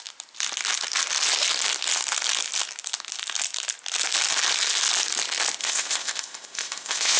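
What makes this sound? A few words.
plastic bag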